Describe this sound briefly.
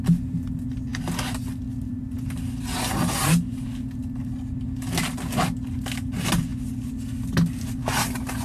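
Cardboard packaging being scraped, torn and pulled open by hand in irregular rustles and scrapes, as a large photo is unboxed from its cardboard and plastic sleeve, over a steady low hum.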